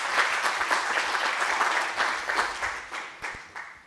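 A small audience applauding, the clapping thinning out and fading away near the end.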